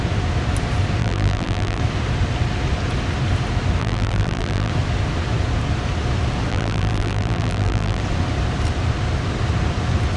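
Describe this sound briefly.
Steady low roar of high, fast river water rushing below the dam.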